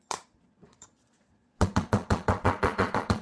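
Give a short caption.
Hammer tapping small metal-clay charms on a steel bench block in long runs of rapid, evenly spaced taps, with short pauses between runs. A few light metallic clinks of charms being handled come before the first run.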